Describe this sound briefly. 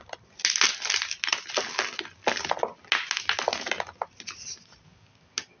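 Dyed, reformed gym chalk blocks being crushed and crumbled by hand: a continual run of irregular dry crunches and snaps, with crumbling grit in between.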